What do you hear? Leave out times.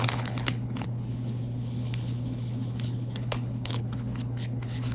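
Small plastic spoon stirring and scraping candy-kit powder and water in a plastic tray, a run of light scrapes and clicks as the mix clumps into a dough.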